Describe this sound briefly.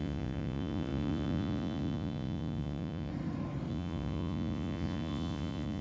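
Road traffic going past: car and motorcycle engines and tyre noise.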